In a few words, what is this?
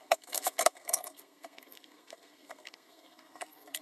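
tweezers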